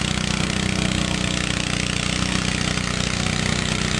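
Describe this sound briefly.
Small garden tractor engines running steadily on a pulling track.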